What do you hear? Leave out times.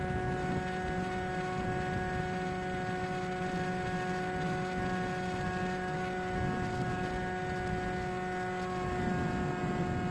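Electric motor and propeller of an FPV model airplane whining at a steady pitch, heard from on board, with wind rumbling on the onboard camera's microphone.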